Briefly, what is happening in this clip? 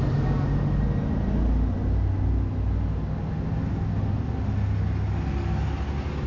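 Road traffic: a motor vehicle's engine running close by with a deep, steady hum over general street noise.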